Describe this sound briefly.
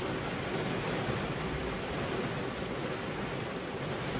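Heavy rain falling steadily, an even continuous rushing hiss with no thunder or breaks.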